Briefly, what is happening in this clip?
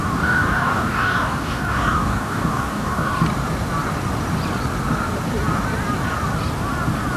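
A flock of birds calling at once: a dense, continuous chatter of short rising-and-falling call notes, over a steady low rumble.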